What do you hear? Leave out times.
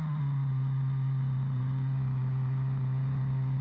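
Nitro RC buggy's small glow-fuel engine, heard close up from on board, revving up and easing off again and again as the car is driven.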